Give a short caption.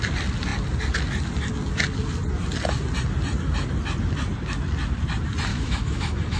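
Pomeranian panting, a run of short irregular breaths, over a steady low rumble.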